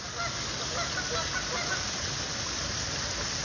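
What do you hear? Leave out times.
Many birds calling in short, repeated calls, over a steady rushing hiss of moving water.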